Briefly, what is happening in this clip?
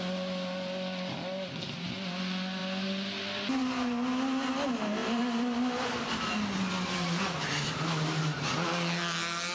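A Peugeot 208 rally car's engine revving hard at racing pace, its pitch climbing and dropping again and again as it shifts gears and brakes for corners. The sound breaks off abruptly a couple of times as the shot changes.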